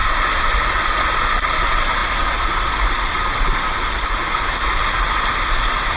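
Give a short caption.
Steady rush of a waterfall with a low rumble, and a few faint short ticks.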